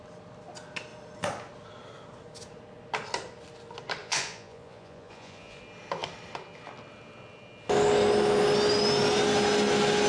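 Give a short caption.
A few scattered clicks and knocks as a flattening bit is handled and fitted into a CNC router's spindle.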